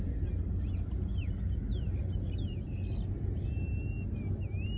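Several birds whistling and chirping in short calls that slide up and down in pitch, over a steady low rumble.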